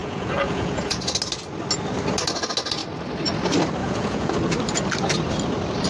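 Irregular sharp metallic taps and clinks of a hammer and hand tools on a diesel engine cylinder head, some coming in quick clusters of several strikes.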